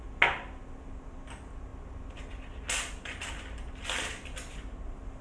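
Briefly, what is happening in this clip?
Small metal manicure tools clicking and clinking as they are handled on a table.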